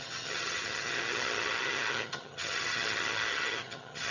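A woodturning tool cutting into wood spinning on a lathe: a loud, steady hiss of shavings being cut, broken twice by brief pauses as the tool eases off. The lathe's motor hum runs steadily underneath.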